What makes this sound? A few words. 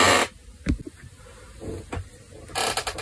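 pen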